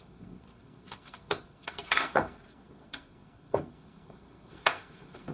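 Scissors snipping the film leader of a 35mm film cassette, among a string of sharp clicks and knocks as the cassette and scissors are handled. The loudest clicks come about two seconds in.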